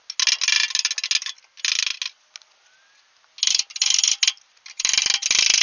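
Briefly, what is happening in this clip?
Hammer blows on sheet steel, struck in quick runs separated by short pauses, the metal ringing after the strikes: straightening a steel panel on a YuMZ-6 tractor.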